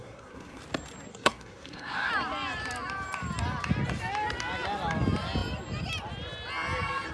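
Two sharp knocks of a softball bat meeting the ball, about one and one and a half seconds in, the second louder. Then spectators shout and cheer in high voices as the batter runs.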